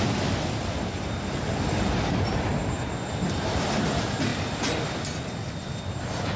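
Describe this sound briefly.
Empty autorack freight cars rolling past at speed: a steady rumble of steel wheels on rail with scattered sharp clicks.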